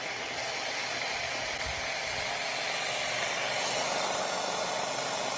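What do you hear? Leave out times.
A few light clicks.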